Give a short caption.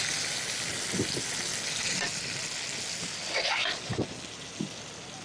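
Egyptian sausage and pepper mixture sizzling softly in a frying pan.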